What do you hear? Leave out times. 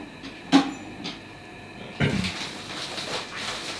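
Kitchen clatter.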